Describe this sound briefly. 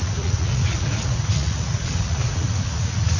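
An insect, such as a cricket, singing one steady, unbroken, very high-pitched note over a constant low rumble.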